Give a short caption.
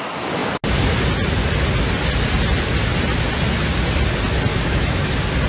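Loud, steady rush of floodwater and heavy rain, from several separate recordings joined one after another, so the noise changes abruptly a few times.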